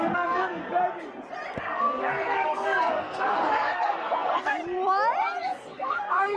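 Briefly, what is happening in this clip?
Indistinct chatter of several people talking at once, voices overlapping throughout.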